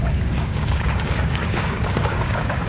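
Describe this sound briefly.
Two shepherd dogs splashing as they run through shallow river water, over a steady hiss of rain and wind on the phone's microphone.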